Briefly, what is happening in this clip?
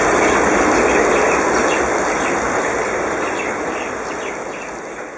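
Distant jet noise from a Boeing 777-200ER's two Rolls-Royce Trent 892 engines at takeoff power: a steady rushing roar that fades away.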